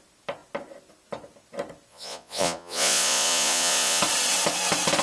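A few light knocks, then a cordless drill runs, boring into the wooden panel of the case for about two and a half seconds before it stops near the end.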